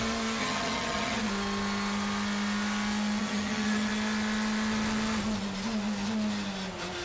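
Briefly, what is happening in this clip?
Chevrolet BTCC touring car's engine heard from inside the cockpit at race speed, running hard high in the rev range.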